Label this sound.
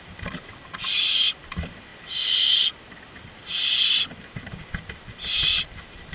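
barn owl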